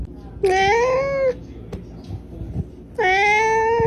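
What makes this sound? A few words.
cat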